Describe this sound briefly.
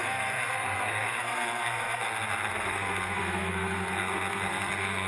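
DJI Phantom quadcopter's electric motors and propellers buzzing steadily, heard from the camera mounted on the drone, over a constant hiss. The pitch wavers a few times as the motors speed up and slow down to steer.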